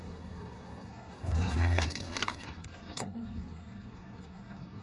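Car tyre rolling over a white foam block with pencils stuck in it: a loud crunch and crackle lasting about a second as the foam is crushed and the pencils knocked over, then a single sharp click. A car engine hums steadily underneath.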